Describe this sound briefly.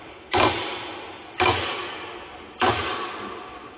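Wooden ratchet of a model Leonardo da Vinci winch clacking as its iron crank is turned and the weight is hoisted: the pawl drops over the gear teeth.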